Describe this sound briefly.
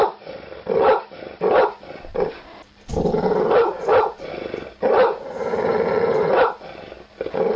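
A dog barking over and over, with growling between the barks.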